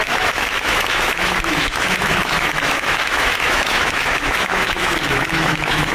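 Large audience applauding: dense, steady clapping throughout.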